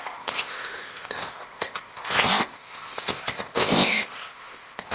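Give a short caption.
Cardboard shipping box being pulled open and handled: flaps scraping and crackling, and packing material rustling, in an irregular run of short noisy bursts and knocks.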